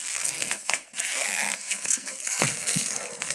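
Plastic shrink wrap being torn and crumpled off a board game box, a continuous crinkling and crackling.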